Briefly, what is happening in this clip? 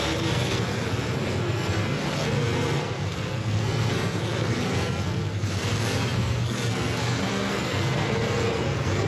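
Many full-size demolition derby cars running and revving hard at once, with occasional crunching collisions between the cars.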